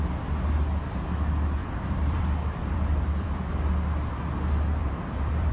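Steady road traffic noise from a busy city street, with a heavy low rumble that dips briefly every second or so.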